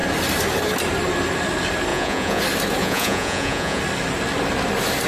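Automatic top-and-bottom labeling machine for plastic crates running: a steady machine hum, with a sharp clack about every two seconds, each one just after a fainter one.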